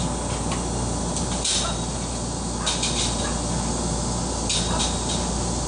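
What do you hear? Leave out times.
Eggs being picked up and laid on their side in an incubator egg rack: a few light, scattered clicks of eggshell against shell and plastic.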